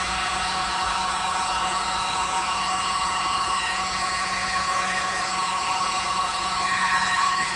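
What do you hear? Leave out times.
Small electric air compressor running with a steady buzzing hum, driving a handheld air nozzle.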